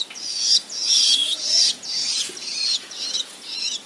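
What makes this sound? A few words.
bird chicks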